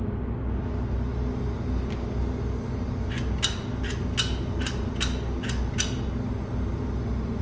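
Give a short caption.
A steady low rumbling drone, with runs of sharp clicks.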